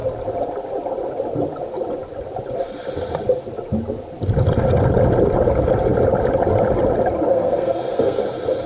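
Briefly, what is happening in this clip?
Scuba breathing heard underwater.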